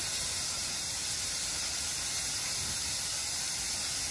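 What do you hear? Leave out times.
LMS Stanier Mogul 2-6-0 steam locomotive No. 13268.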